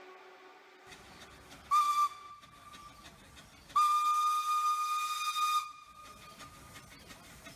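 Small steam locomotive's whistle blowing one short blast and then one longer blast of about two seconds, a single steady pitch, over the hiss of steam.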